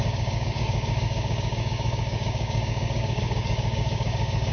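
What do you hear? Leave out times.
1966 Ford Mustang K-code's solid-lifter 289 High Performance V8 idling steadily through its exhaust, heard close behind the car.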